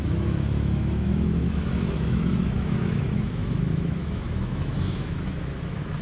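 A motor vehicle's engine running close by, a steady low drone, as from road traffic.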